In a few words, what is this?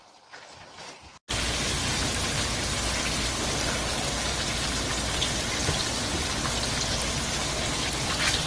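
frying fish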